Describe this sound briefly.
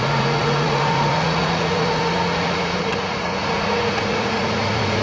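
Boeing 747-400F freighter's four turbofan engines running at taxi power.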